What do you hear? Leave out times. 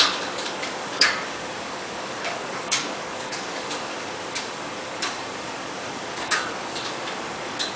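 African grey parrot making about a dozen short, sharp clicks and taps at irregular intervals.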